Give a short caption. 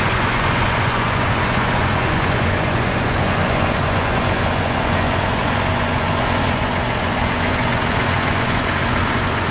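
Vintage tractor engine running steadily while pulling a plough through stubble.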